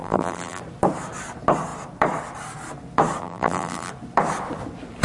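Chalk writing on a blackboard: a run of sharp taps, each followed by a short scratch as the chalk drags across the board, about nine strokes, ending with a short tap near the end.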